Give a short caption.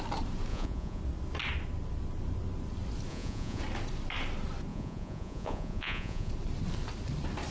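Snooker balls clicking as shots are played: the cue tip striking the cue ball and the cue ball clacking into the object balls.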